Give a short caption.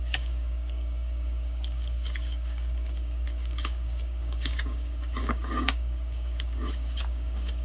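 A sheet of paper being folded and creased by hand on a tabletop: scattered soft taps and crinkles.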